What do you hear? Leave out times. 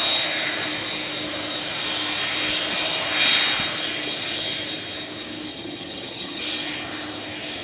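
Jet engines of a McDonnell Douglas MD-11 trijet at taxi power as it swings onto the runway: a steady high whine over a low hum, growing gradually fainter.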